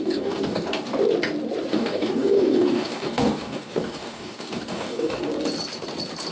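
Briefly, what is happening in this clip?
A flock of domestic pigeons cooing, many overlapping low warbling coos throughout.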